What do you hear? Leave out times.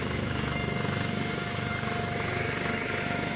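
Medical helicopter running on the ground with its rotor turning: a steady high turbine whine over a low, uneven rotor rumble.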